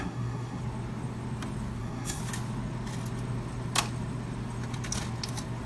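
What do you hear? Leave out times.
Metal tongs clink against a drying oven's wire rack and foil sample trays, over a steady hum from the oven.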